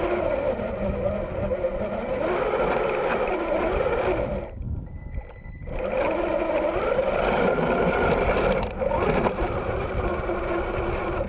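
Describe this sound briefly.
Axial SCX10 II RC crawler's electric motor and geared drivetrain whining steadily as the truck drives through snow, heard close up from a camera mounted on the truck.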